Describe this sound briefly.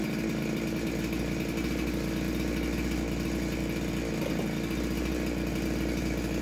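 Husqvarna 372XP chainsaw's single-cylinder two-stroke engine running steadily at idle.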